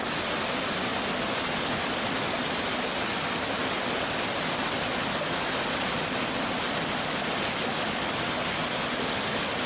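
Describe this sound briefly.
Steady, even hiss of noise with a few faint short ticks scattered through it.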